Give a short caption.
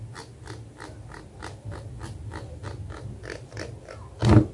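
Plastic comb's teeth scratched and flicked with the thumb close to a microphone.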